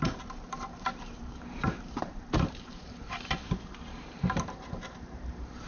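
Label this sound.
handling noise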